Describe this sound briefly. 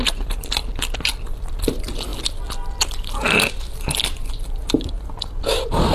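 Close-miked chewing and biting of braised pork knuckle, with many small, irregular mouth clicks and smacks.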